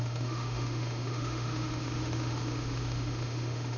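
Industrial lockstitch sewing machine running at a steady speed, stitching a side seam through denim. It starts a moment in and stops near the end, over a steady low hum.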